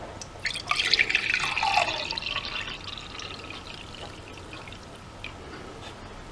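Water poured from a plastic food container into a ceramic mug: a splashing pour lasting about two seconds, then trailing off to a faint trickle and drips.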